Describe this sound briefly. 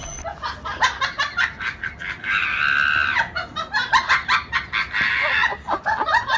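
Laughter in several bouts of quick, pulsing bursts, with sharp clicks in between.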